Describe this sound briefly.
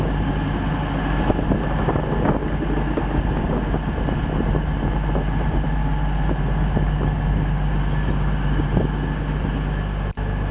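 Passenger train standing at a station platform with its engine running: a steady, loud hum over a low rumble.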